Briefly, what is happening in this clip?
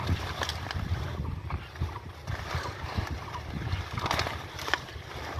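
Water hyacinth being pulled and pushed aside by hand in shallow, muddy water: irregular rustling and crackling of leaves and stems with small splashes, and a low rumble underneath.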